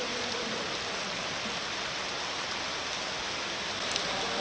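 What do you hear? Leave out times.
Heavy rain falling steadily: a dense, even hiss of rain on wet ground, standing water and leaves.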